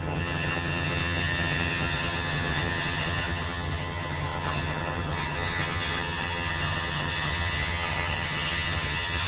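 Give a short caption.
Freight train of coal gondolas rolling past on a curve.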